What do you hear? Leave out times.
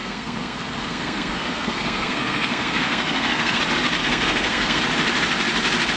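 Two LMS 4-6-0 steam locomotives, Royal Scot 46100 and Black Five 45231, double-heading a passenger train.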